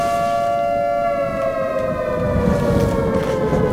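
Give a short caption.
Civil defense warning siren wailing.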